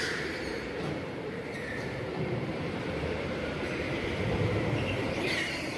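Electric go-karts running on a sealed indoor concrete track: a steady wash of motor whine and tyre noise, with short tyre squeals as karts corner, once right at the start and again near the end.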